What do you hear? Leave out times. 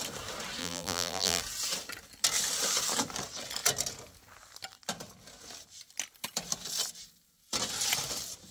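Metal shovels scraping along a pickup truck's steel bed and scooping a loose, gravelly load, with repeated clinks and scrapes.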